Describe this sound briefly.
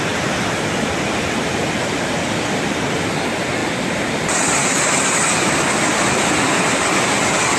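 The Mumlava river's waterfall and rapids rushing over granite cascades, a steady roar of white water.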